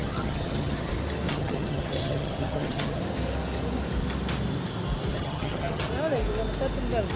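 Indistinct voices of a family group at close range over a steady low rumble, with occasional knocks from handling the phone.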